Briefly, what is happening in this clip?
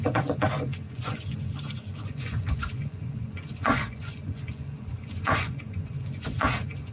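Kitchen knife slicing through a sushi roll on a cutting board, each cut ending in a sharp knock of the blade on the board.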